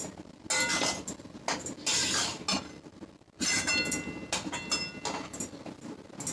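Metal kitchen utensils and vessels clinking and knocking, several light strikes with brief metallic ringing, and a short scrape between them.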